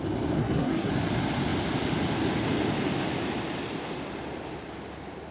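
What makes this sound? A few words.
ocean waves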